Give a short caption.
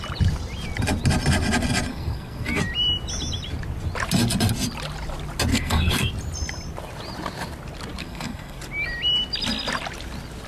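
Small birds chirping now and then in short rising notes over a steady low outdoor rumble, with soft handling sounds from raw bacon strips being wrapped around a thick burger patty on a wooden cutting board.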